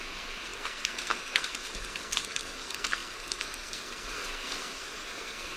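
Lion-tailed macaque moving through vegetation: irregular snapping and crackling of leaves and twigs, thickest in the first few seconds, over a steady background hiss.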